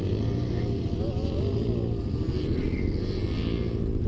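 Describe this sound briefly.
Off-road vehicle engines running and revving, the pitch rising and falling several times as the machines accelerate and ease off.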